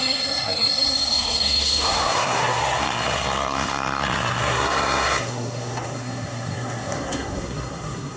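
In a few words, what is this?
table saw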